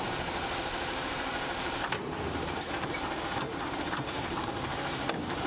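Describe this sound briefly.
Autocar automated side-loader garbage truck with a New Way body working a cart and pulling away: its diesel engine runs steadily, revving up and down in pitch as the arm hydraulics work and the truck moves off.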